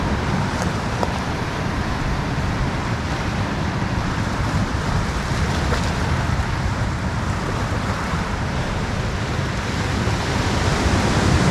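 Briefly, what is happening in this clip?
Ocean surf washing and breaking on a rocky shore, with wind buffeting the microphone.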